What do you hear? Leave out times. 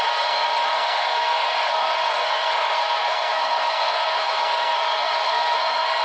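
A model railway sound decoder playing a Class 67 diesel locomotive's EMD two-stroke V12 engine idling, through two small speakers in the model's fuel tanks. Steady, with a constant high whine and no deep rumble.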